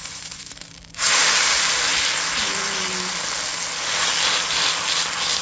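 A thin batter crepe sizzling on a hot griddle, a steady frying hiss that suddenly gets much louder about a second in.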